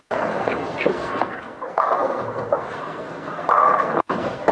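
Bowling ball crashing into the pins about three and a half seconds in, a loud clatter of falling pins, over the knocks and din of a busy bowling alley.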